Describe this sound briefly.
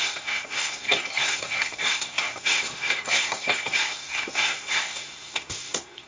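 Water sloshing and splashing in a plastic basin as an inflated inner tube is pushed under and turned, checking the fresh patch for leaks.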